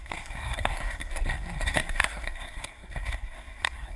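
Rumbling, knocking noise from a GoPro camera worn by a dog running through snow: irregular sharp knocks and scuffs, several a second, over a low wind-like rumble.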